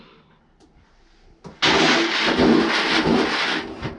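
Hand-shelled corn kernels shaken in a plastic bucket to mix the sample before a moisture test: a dense rattle that starts abruptly a little under two seconds in and lasts about two seconds.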